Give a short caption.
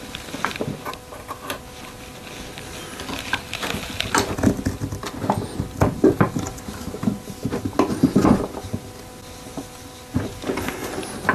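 Handling of a wooden spoked wheel as a wooden wedge is pushed into a rim joint to spread it.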